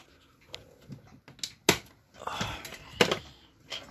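Handling noise on a workbench: a few sharp clicks and knocks, the loudest just before two seconds in and just after three seconds, with brief rustling between them.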